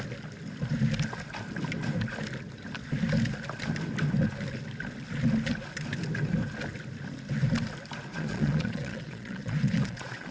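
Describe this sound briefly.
Water rushing past the hull of a double sculling shell under way.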